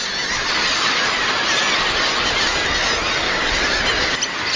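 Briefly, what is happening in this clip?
A large flock of wading birds calling at once: a steady mass of many overlapping high-pitched calls.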